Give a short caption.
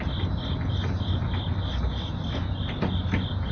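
Crickets chirping in a steady, even pulse throughout, over a low steady hum.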